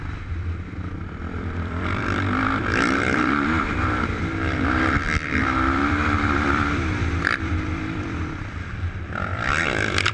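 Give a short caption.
Sport quad's engine revving up and down under racing throttle, its pitch rising and falling again and again, with knocks and rattles as it goes over the rough dirt track.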